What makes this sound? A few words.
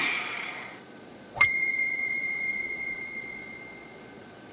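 cat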